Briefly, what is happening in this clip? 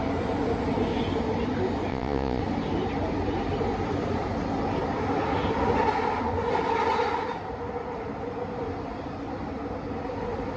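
Interior running noise of a Bombardier Innovia ART 200 light-metro car under way.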